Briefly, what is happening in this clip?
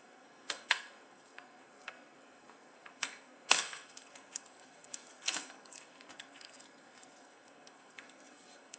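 Clicks and clacks of a Toshiba Satellite A215 laptop's plastic case and motherboard being handled as the board is worked loose and lifted out. There are a handful of sharp clacks.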